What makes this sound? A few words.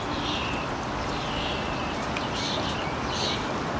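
bird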